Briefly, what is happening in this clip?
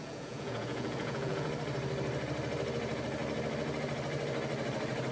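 Bridgeport-style milling machine running with an insert face mill taking a light finishing pass of about 0.13 mm across a metal block.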